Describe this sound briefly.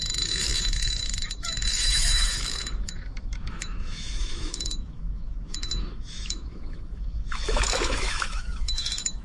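Spinning reel worked while playing a hooked brown trout: the handle being cranked and the drag buzzing and clicking in bursts.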